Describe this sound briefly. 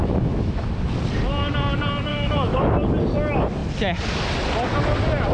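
Surf breaking and washing along a rocky shoreline while steady wind buffets the microphone.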